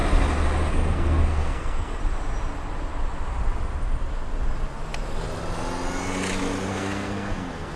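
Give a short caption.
Cars passing on the street.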